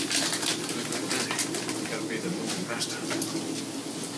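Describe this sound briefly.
Light clicks and knocks of kitchen handling over a steady low hum.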